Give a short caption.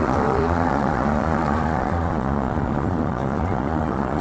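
Steady low engine and road noise heard from inside a moving car's cabin, with one brief sharp sound late on.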